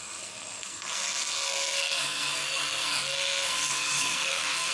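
Amtech V2546 3.6 V USB mini engraver's small motor running at its lowest speed setting, about 5,000 rpm, with a nylon brush fitted: a steady whine. After a click about a second in, a louder hiss joins it as the spinning bristles brush over a laptop's keys.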